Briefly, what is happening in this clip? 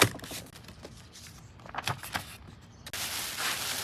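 Handling noises.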